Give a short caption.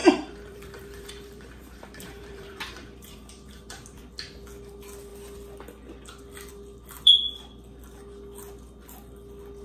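Close mouth sounds of eating crispy fried chicken.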